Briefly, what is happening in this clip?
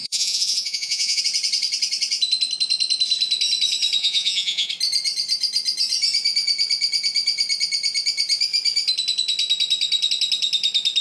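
Masked lovebird singing "ngekek".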